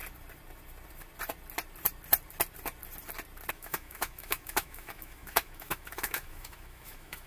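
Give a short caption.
A deck of tarot cards being shuffled by hand: a continuous patter of quick, light clicks as the cards slide and snap against each other.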